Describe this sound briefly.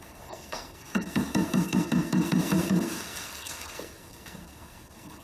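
Claw hammer tapping short wooden dowels into the edge of a flat-packed shelf panel.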